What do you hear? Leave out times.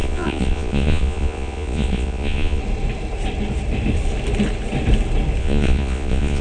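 Moving train heard from inside a carriage: a steady low rumble of wheels running on the rails.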